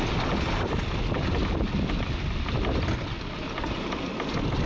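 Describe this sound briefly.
Wind buffeting an action camera's microphone while riding a Bajaj Pulsar NS200 motorcycle along a rough dirt road, with the bike running steadily under the wind noise.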